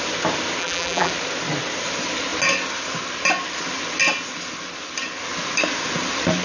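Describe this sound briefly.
Metal fork stirring rehydrated dried mushrooms, tomatoes and onions in a metal saucepan, scraping and knocking against the pan several times, over a steady sizzle of frying.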